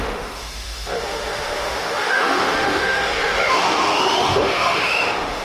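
Twin electric motors of an RC boat driving 3D-printed screw propellers in a bathtub, whining over churning water at higher throttle. The sound dips about half a second in, then the whine climbs in pitch about three and a half seconds in and falls back.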